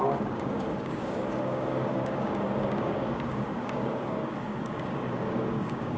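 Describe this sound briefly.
Nissan Fairlady Z34's 3.7-litre V6 running steadily under way with tyre and road noise, heard from inside the cabin.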